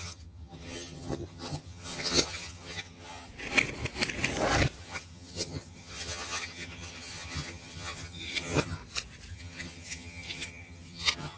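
3D puzzle pieces being handled, pressed out and slotted together: irregular small clicks and short scraping, tearing-like rubs, with the longest scrape about three and a half to four and a half seconds in.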